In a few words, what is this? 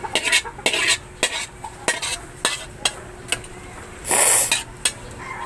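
rooster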